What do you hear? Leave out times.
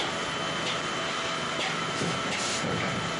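Steady noise of woodworking machinery and its dust extraction running, with a couple of faint steady whines and frequent sharp clacks as particleboard strips are fed through the machine.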